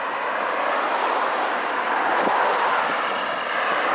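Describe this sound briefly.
Several vehicles passing one after another on a road, their tyre and engine noise swelling and fading.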